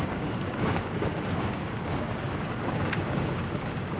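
Wind blowing across the camera microphone: a loud, steady, fluttering rumble with hiss above it.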